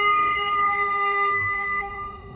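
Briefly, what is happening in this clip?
Indian Point nuclear plant emergency warning siren under test.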